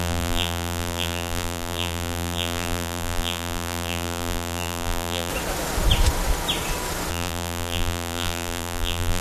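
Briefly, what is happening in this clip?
An insect chirping steadily in the surrounding vegetation.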